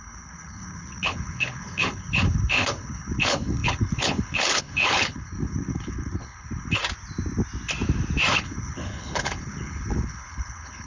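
Milwaukee M18 Fuel cordless impact wrench hammering in short bursts, with sharp metallic clicks, as a bolt on a dump truck's hydraulic cylinder mount is worked loose; the bolt turns out to be very loose.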